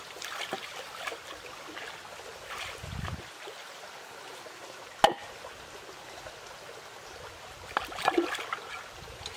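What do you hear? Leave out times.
Small stream running steadily.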